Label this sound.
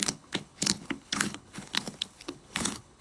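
slime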